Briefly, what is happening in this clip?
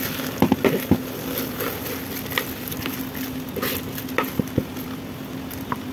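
Soft, sticky no-knead bread dough sliding from a bowl into a greased metal loaf pan: faint wet squishing with a few sharp taps.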